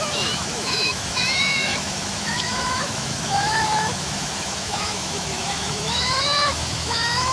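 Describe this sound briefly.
Steady rush and splash of Buckingham Fountain's water jet, with high-pitched voices calling out over it.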